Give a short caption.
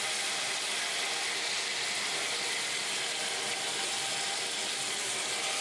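Nile perch fillets frying in hot oil: a loud, steady sizzle of bubbling oil.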